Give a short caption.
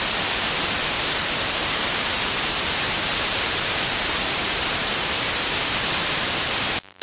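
Loud, steady white-noise static hiss with no other sound in it, the kind an audio signal fault produces.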